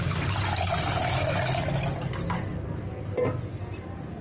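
Tamarind water trickling and splashing from a squeezing hand into an unglazed clay pot, tapering off after about two and a half seconds. A single sharp knock comes about three and a half seconds in.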